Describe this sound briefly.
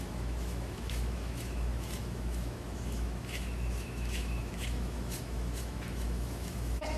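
Uncapping scraper scratching wax cappings off a honeycomb frame in many short, irregular scrapes.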